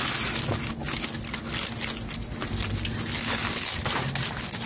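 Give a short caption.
Aluminium foil crinkling in irregular bursts as gloved hands unwrap and handle foil-wrapped racks of ribs.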